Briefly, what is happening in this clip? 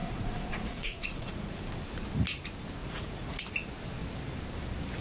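Small pruning scissors snipping thin bonsai shoots: about six sharp clicks at irregular intervals.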